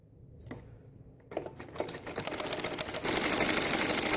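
Domestic sewing machine stitching a folded hem in fabric. After a couple of light clicks, it starts about a second in and speeds up into a fast, steady clatter of stitches.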